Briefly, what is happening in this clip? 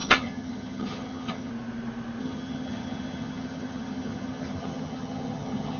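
Freshly built desktop PC running on its first power-up, its CPU cooler and power-supply fans giving a steady hum.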